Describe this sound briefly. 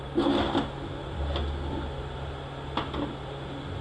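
Steady low workshop hum.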